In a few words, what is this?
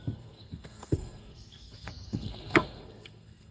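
coping saw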